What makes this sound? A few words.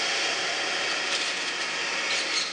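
juicer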